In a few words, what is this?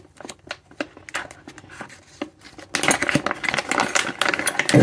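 plastic bag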